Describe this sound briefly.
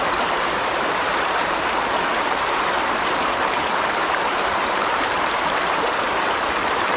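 Shallow river running over stones in a riffle: a steady rushing of water.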